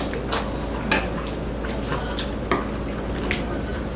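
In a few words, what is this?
tableware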